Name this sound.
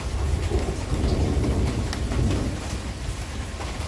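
thunderstorm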